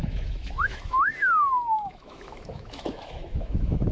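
A person whistling: a short rising note, then a longer one that rises and slides down, like a "wow" whistle. Low wind and water noise sits beneath it.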